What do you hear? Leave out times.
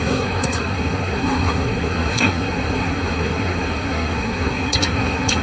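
Steady electric hum of a kitchen appliance fan, with scattered light clicks and clinks of chopsticks and metal skewers against a grill rack and a porcelain plate.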